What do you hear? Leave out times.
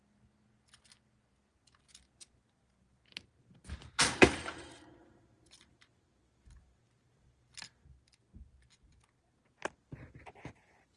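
Chipmunk gnawing at a chestnut: scattered small clicks and crunches.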